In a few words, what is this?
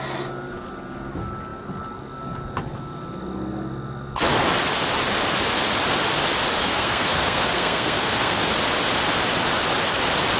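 air compressor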